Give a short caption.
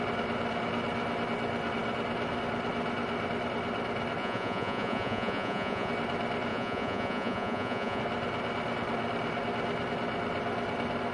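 Technicolor 810 8mm film-loop projector running: a steady mechanical whir of its motor and film transport, with a constant hum made of several steady tones.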